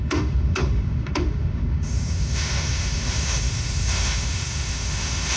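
R-134a refrigerant hissing steadily out of a loosened hose fitting on an A/C gauge manifold, starting about one and a half seconds in. Before it there are three sharp clicks.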